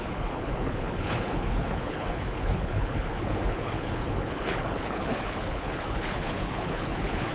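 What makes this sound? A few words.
ferry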